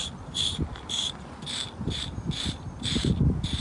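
An insect, cricket-like, chirping steadily: short high chirps at one pitch, about two and a half a second. Under it runs low scuffing and rubbing from a grooming block against the horse's coat and muzzle, loudest about three seconds in.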